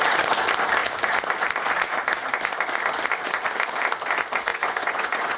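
Applause: many people clapping at once, strongest at the start and easing off a little.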